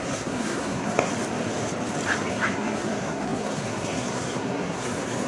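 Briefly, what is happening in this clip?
Steady background noise with a faint, indistinct murmur.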